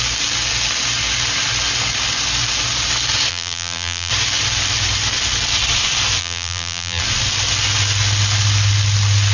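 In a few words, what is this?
frying meat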